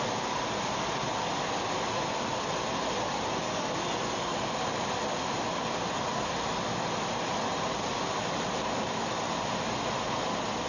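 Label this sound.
industrial machine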